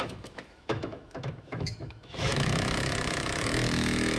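A few clicks and knocks of a tool being fitted, then a cordless power tool runs steadily for about two seconds, driving a new tie rod end nut tight on the front suspension.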